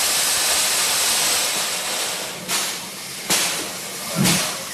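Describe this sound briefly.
Hungarian-built class 109 express steam locomotive (no. 109.109) venting steam in a loud, steady hiss from its cylinder drain cocks.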